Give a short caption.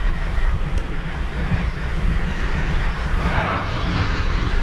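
Heavy diesel engine idling steadily.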